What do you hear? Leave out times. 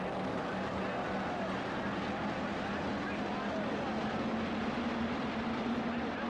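A field of IMCA Hobby Stock race cars running together on a dirt oval, their engines blending into one steady drone with faint rises and falls in pitch.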